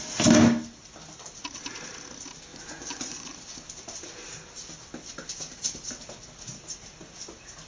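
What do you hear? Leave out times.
Upturned plastic washing-up bowl scraping and knocking over vinyl floor tiles as a ferret shoves it along from underneath.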